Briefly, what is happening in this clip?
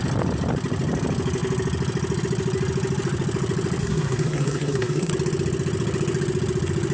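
Gasoline engine of a small fishing bangka running steadily, a loud even drone with a fast regular pulse.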